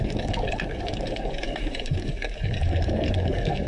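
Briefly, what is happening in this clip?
Scuba diver breathing through a regulator underwater.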